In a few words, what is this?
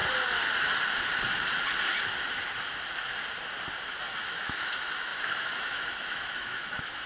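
river rapids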